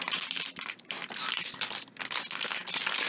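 Crinkly plastic wrapping of a small Shopkins toy package rustling and crackling in irregular bursts as it is handled and pulled at to get it open.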